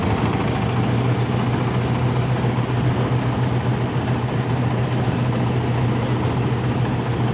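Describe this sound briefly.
A small stationary single-cylinder diesel engine runs steadily, driving a paddy threshing drum. The drum makes a continuous dense clatter as rice stalks are fed into it, with a steady low hum underneath for much of the time.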